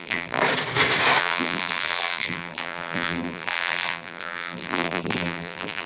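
Irregular scuffling noises and a few sharp knocks as dwarf goats jostle and eat feed from dishes on the barn floor.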